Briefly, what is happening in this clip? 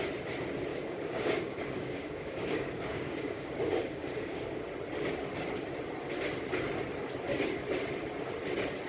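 Passenger train running at speed over a steel truss river bridge: a steady rumble with wheels clicking repeatedly over the rail joints.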